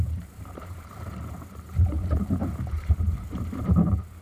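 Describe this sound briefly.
Rough sea against a fishing kayak, heard close up from the boat: irregular low thuds and splashes of swell hitting the hull, with wind buffeting the microphone.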